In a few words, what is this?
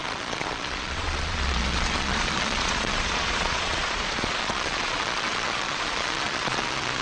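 rain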